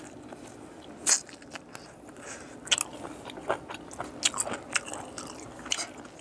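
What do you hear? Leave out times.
A man chewing and biting into boiled frogs, close to the microphone, with irregular sharp crunches and wet chewing throughout.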